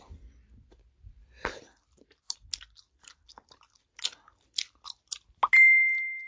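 Mouth clicks and smacks of bubble gum being chewed. Near the end, a single loud bell-like ding starts with a click and rings out for about a second.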